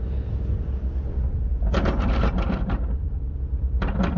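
Anchor windlass hauling in chain: a steady low drone with two runs of rapid clacking, about a second each, around two and four seconds in. The anchor is fouled on something on the harbour bottom, so the windlass is under heavy strain.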